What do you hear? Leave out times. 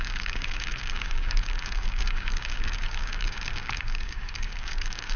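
Snowboard sliding down a snowy run.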